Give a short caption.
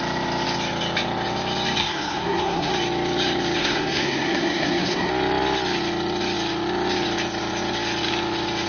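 Backpack two-stroke brush cutter running under load while cutting weeds and brush. The engine pitch rises and falls with the throttle, and stems and debris crackle and tick against the cutting head.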